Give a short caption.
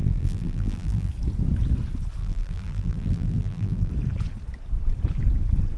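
Wind buffeting the microphone in gusts, a deep rumble.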